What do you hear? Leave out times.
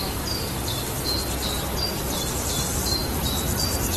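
Summer outdoor ambience.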